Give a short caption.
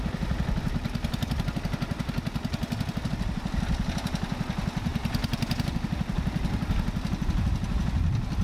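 1971 Sears Suburban 12 garden tractor's single-cylinder engine running steadily as it pulls a three-point-hitch cultivator through the soil.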